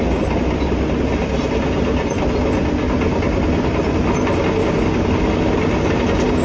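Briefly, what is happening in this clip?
Shantui DH17C3 crawler bulldozer's diesel engine running steadily under load with its steel tracks clanking, as the dozer pushes and spreads dirt with its blade.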